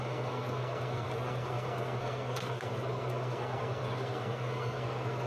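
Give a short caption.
A steady low mechanical hum, with a few light knocks and clicks from hands working seasoned chicken pieces in a plastic mixing bowl.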